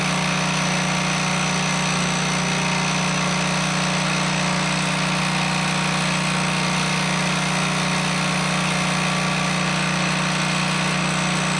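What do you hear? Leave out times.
Simpson gas pressure washer running under load, its engine and pump giving a loud, steady drone while it sprays detergent through the black soaker tip.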